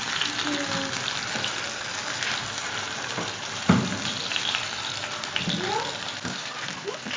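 Chicken koftas sizzling in shallow hot oil in a frying pan, a steady hiss, with a few light knocks of metal tongs against the pan, one clearer knock about four seconds in.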